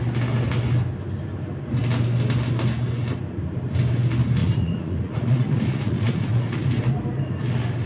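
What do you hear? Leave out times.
Homemade electric centrifugal blower running with a steady low motor hum as it forces air into a wood-fired barrel cookstove. The hum dips out briefly a few times, over frequent sharp clicks or crackles.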